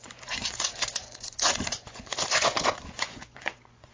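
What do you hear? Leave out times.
Foil wrapper of a 2010 Topps Unrivaled football card pack crinkling and tearing as it is ripped open by hand.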